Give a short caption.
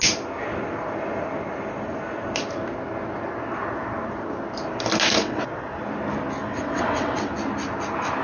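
Hands handling a thick leather wallet on a cutting mat.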